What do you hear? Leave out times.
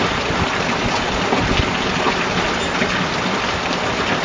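Heavy rain falling steadily, with water streaming down from a roof edge.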